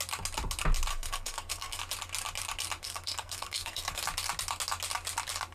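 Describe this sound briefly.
Fast typing on a computer keyboard.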